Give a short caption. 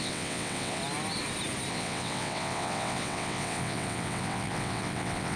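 A faint, wavering hum whose pitch drifts slowly up and down, over steady outdoor background noise.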